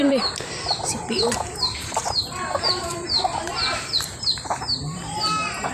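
Chickens clucking, with a run of short high calls, each falling in pitch, about two a second; a voice is heard briefly at the start.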